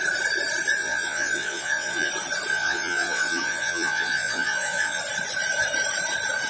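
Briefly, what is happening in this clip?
Sawmill log band saw running with a steady high-pitched whine and a constant hiss over it as a teak log on the carriage is fed through.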